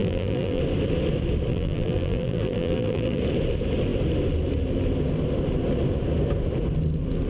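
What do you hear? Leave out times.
BMW 1 Series M Coupe's twin-turbo 3.0-litre inline-six pulling hard under load, held mostly in third gear. Heard from inside the cabin, its pitch rises and falls gently through the corners, with a few brief dips in level, over steady tyre and wind noise.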